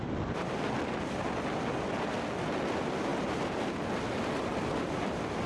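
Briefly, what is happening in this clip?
Wind buffeting the GoPro Hero 5's microphone as the mountain bike rolls fast down a paved lane, a loud, even low rumble.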